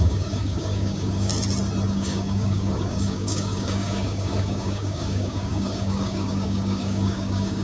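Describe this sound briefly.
A steady low hum, with a few brief faint hisses of solder flux as a soldering iron works on a small circuit board.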